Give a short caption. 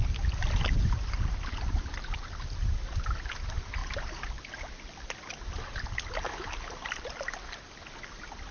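Wind gusting on the microphone as a low rumble.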